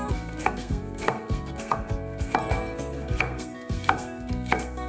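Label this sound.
knife chopping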